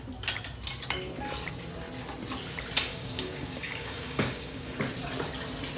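Cooking oil heating in a stainless steel wok, sizzling with a steady hiss and scattered sharp crackles and pops, the loudest pop a little past halfway.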